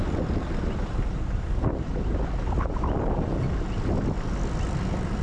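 Strong wind buffeting the microphone: a loud, steady, fluttering low rumble with a hiss above it.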